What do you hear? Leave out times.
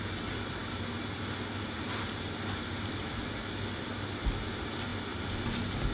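A few faint, scattered computer mouse clicks over a steady low hum of room tone.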